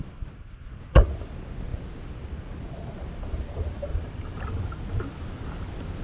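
Speargun firing underwater about half a second in: one sharp, loud crack. Water sloshes and splashes afterwards as the diver surfaces.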